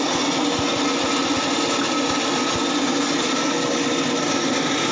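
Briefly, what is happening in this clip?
Small electric cattle-feed pellet mill running under load, pressing feed mash into pellets: a steady machine hum with a grinding rub and a few held tones that never let up.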